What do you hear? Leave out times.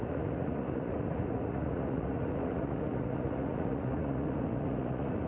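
Enduro motorcycle engine running at a steady speed on the move, heard from the rider's helmet camera mixed with a steady rush of wind and road noise.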